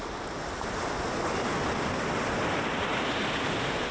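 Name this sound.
surf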